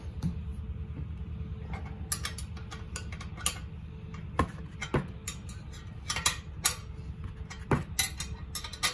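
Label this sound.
wrench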